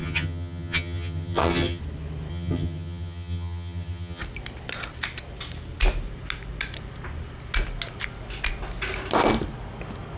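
Small metal parts of an RC car's center differential clicking and clinking as they are handled and set down on a work mat, with louder clatters about one and a half seconds in and again near the end.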